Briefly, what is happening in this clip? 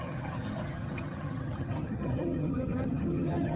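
Airliner cabin noise, a low steady rumble.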